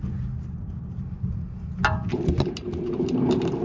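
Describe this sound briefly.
Ratcheting box-end wrench clicking in short irregular runs as it works a bolt.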